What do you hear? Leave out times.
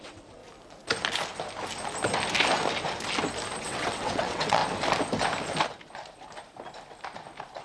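Horse hooves clip-clopping on a street.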